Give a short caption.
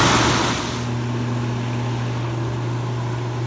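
Artesian Spas South Seas 748B hot tub with its jet pumps running: water churning and bubbling over a steady pump motor hum.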